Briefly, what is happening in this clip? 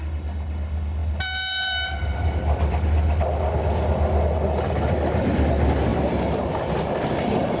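Diesel-hauled passenger train leaving a tunnel and running past.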